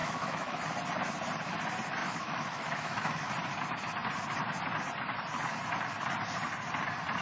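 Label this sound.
steam locomotive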